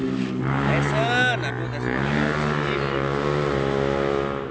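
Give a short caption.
A motor vehicle engine running steadily.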